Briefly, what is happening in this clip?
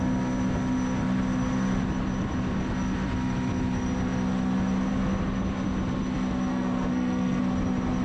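Mini jet boat's supercharged engine running hard at a steady high speed, with a thin high whine over it and a constant rush of wind and water.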